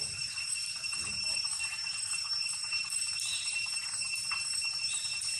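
Steady high-pitched shrilling of forest insects, with a few faint clicks and short chirps over it.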